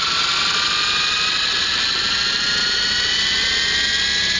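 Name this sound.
RC helicopter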